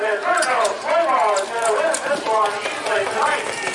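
Voices talking throughout, over the hoofbeats of a standardbred trotter pulling a sulky past on the track, heard as a few sharp ticks.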